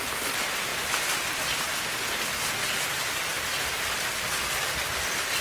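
Steady, even hiss of light rain falling on a surface.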